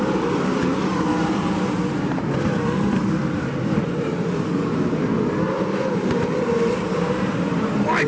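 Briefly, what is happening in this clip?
A field of winged sprint cars' V8 engines running at race pace on a dirt oval, several engine notes overlapping and their pitch rising and falling as the cars go through the turns and past.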